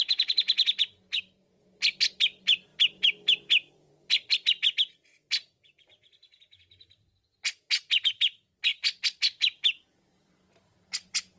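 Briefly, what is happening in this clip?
Cucak jenggot (grey-cheeked bulbul) singing in bouts of fast, sharp repeated notes and rattling trills.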